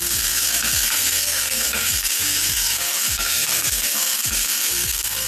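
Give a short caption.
Sliced onions and ginger-garlic paste sizzling in oil in a nonstick frying pan while a wooden spatula stirs them, with short scrapes and taps of the spatula against the pan now and then.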